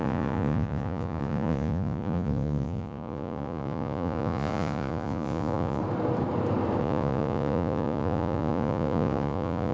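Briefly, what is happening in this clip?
Steady engine and tyre noise of a vehicle cruising along a paved highway, heard from inside the cabin, with a faint steady hum.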